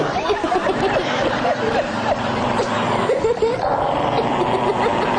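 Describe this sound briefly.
People snickering and chuckling softly, in short wavering bursts.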